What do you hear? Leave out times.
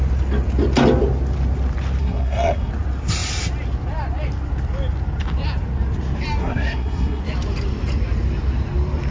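Fire burning under a semi trailer's axles.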